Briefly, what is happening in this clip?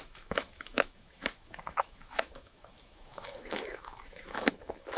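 Chewing and biting into fresh strawberries with chocolate whipped cream, full of quick sharp mouth clicks.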